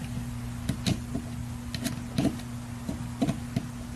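A few faint, irregular clicks and taps from handling the aluminium resin vat frame and working a small screwdriver at its screws, over a low steady hum.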